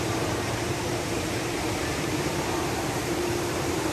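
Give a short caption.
Steady rushing of the Rain Vortex, a tall indoor waterfall plunging from a glass dome into a pool, an even unbroken roar of falling water.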